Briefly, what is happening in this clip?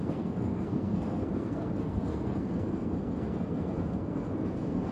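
1919 Birney single-truck streetcar running along its track, a steady rumble of wheels on rail and running gear heard from inside the car.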